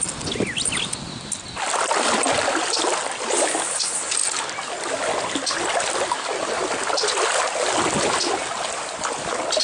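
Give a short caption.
Trout stream trickling, with splashing and sloshing in the water as a small brown trout is played and brought in.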